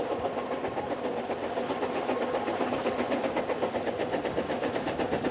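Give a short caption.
Narrow-gauge steam locomotive working a train.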